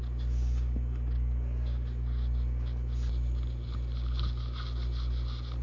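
Kitchen knife pressing down through a ball of risen yeast dough and against a silicone baking mat, making faint scraping and rubbing sounds, strongest about four to five seconds in. A steady low hum runs underneath.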